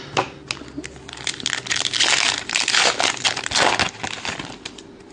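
Foil trading-card pack wrapper crinkling and tearing as it is pulled open by hand. A single click comes first, then a run of crackly rips, loudest about three to four seconds in.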